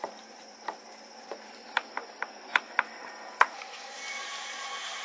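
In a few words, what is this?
clicks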